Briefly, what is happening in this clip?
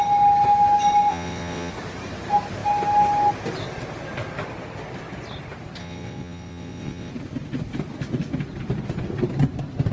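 Miniature ride-on train running along its track with a steady rumble.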